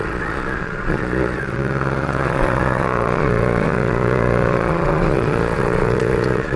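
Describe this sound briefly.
Motorcycle engine running under the rider, its revs rising and falling again and again as the throttle opens and closes.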